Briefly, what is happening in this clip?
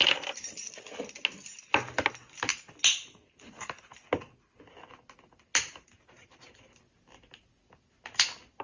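Plastic DVD case being handled while its security tape is peeled off: scattered clicks and crinkly scraping.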